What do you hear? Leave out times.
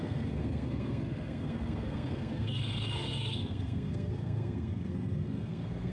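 Road traffic with a motor vehicle running close by.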